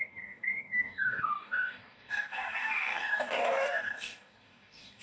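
A few clear whistled notes, then about two seconds in a rooster crows once, a drawn-out call that is the loudest sound here.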